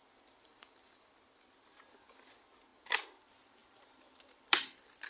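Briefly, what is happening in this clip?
A small campfire of damp sticks and leaves popping and cracking: a handful of sharp snaps spread irregularly.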